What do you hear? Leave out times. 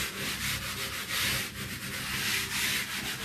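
A felt board duster wiped back and forth across a chalkboard, a scratchy rubbing in repeated strokes as the chalk writing is erased.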